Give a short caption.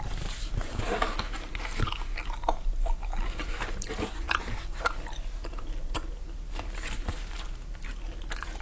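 Hubba Bubba bubble gum chewed close to the microphone: an irregular run of wet smacks and sticky clicks.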